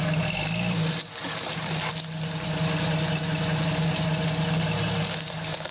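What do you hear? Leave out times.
Lifted Jeep Cherokee XJ's engine running at low speed as the SUV crawls over rocks.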